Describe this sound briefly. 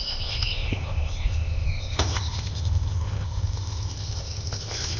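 Dogs clambering over a pile of logs and dead branches, with scattered twig snaps and rustles, over a steady low rumble. Short bird calls and trills come and go throughout.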